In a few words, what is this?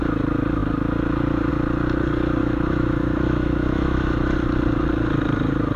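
dirt bike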